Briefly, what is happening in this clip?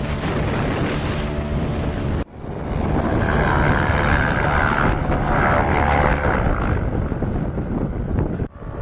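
Tornado airboat's engine and propeller running as it travels over snow, with wind buffeting the microphone.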